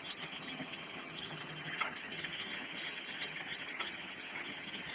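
Sliced onions frying in hot oil with whole cumin and garlic cloves in a frying pan, sizzling steadily for a baghar (tempering), with a light scrape or two of a wooden spatula.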